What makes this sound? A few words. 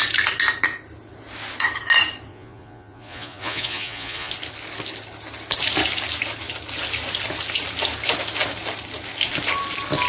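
kitchen utensils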